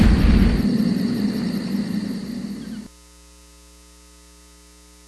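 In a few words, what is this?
mains hum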